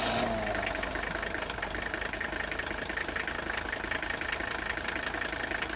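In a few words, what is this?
diesel engine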